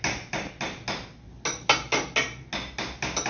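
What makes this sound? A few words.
hammer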